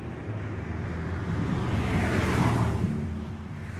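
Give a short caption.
Cars passing one after another on a highway, each a whoosh of tyre and engine noise that swells and fades, over a steady low traffic rumble.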